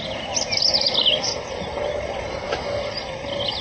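A small songbird singing quick, high, warbling chirps in two bursts: one about half a second in that lasts about a second, and another near the end.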